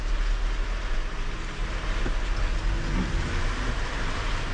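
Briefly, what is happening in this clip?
Refuse lorry's diesel engine running as the truck drives slowly along a wet road, heard from inside the cab, with a steady deep rumble under an even hiss of heavy rain and tyres on water.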